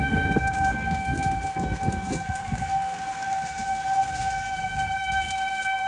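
Outdoor tornado warning siren sounding one steady, unwavering tone. Gusty wind rumbles on the microphone under it, heaviest at the start and easing off.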